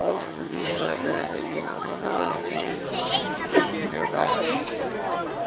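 Indistinct chatter of voices talking, with one short sharp knock a little before three and a half seconds in.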